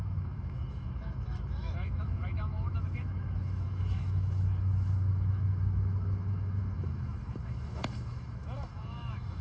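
Outdoor playing-field ambience: a steady low rumble, faint distant voices now and then, and a single sharp crack about seven and a half seconds in.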